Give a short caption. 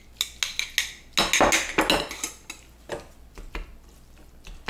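Eating utensil clinking and scraping against a bowl of ramen.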